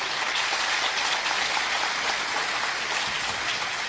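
Audience applauding steadily, many hands clapping.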